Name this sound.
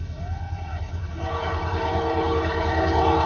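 train horn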